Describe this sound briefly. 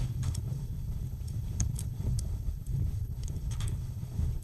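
Wood fire burning, with a steady low rumble and irregular crackles and pops from the burning logs.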